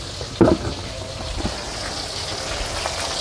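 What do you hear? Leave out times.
Metal ladle-strainer knocking and scraping against a cooking pot as boiled young jackfruit is scooped out, over a steady sizzling hiss from the pot on the wood fire.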